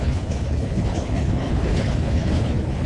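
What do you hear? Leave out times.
Cabin noise inside a moving transit bus: a steady low engine and road rumble, with frequent short clicks and knocks from the rattling bus.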